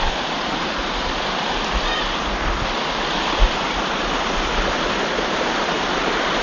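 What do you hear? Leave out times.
River water rushing steadily, with a few brief low bumps.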